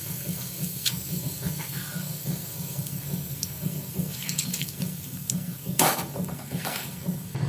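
Hot oil hissing and sizzling in a kadai while fried roasted gram is scooped out with a metal skimmer, over a steady low hum. A few sharp metal clatters, the loudest about two-thirds of the way through.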